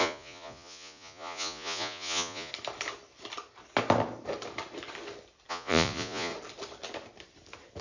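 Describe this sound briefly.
Toiletries being handled and set down on a bathroom counter: a run of short knocks, rustles and clatter.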